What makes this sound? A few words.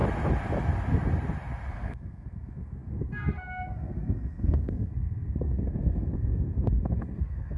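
train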